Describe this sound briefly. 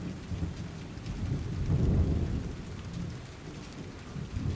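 Steady rain with rolling thunder.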